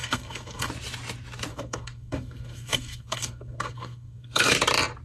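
Paper money being handled: soft rustles and light clicks as dollar bills are slid into a clear binder envelope pocket. Near the end comes a loud, rattling burst lasting under a second.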